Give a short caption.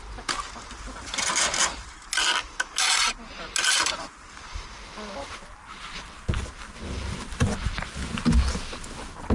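Knocks and clatter of a plastic collection bin being handled and fitted to an electric garden shredder.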